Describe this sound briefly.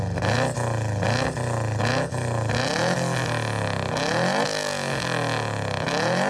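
Subaru Impreza WRX STI (GD)'s turbocharged flat-four engine free-revving at a standstill through an aftermarket sport exhaust (downpipe with high-flow catalytic converter, titanium cat-back, carbon tips). It gives repeated quick throttle blips, each rising and falling in pitch, and drops back to idle between them.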